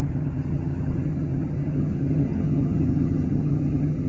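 Low, steady rumble of a passenger train's coach rolling slowly along a station platform, heard from inside the coach.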